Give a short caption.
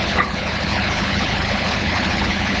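Band saw mill running with a steady machine drone and hum.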